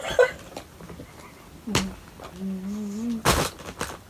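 A person eating gives a short, wavering closed-mouth "mmm" of enjoyment, set between a sharp click and a brief crackle, with a few small clicks of eating.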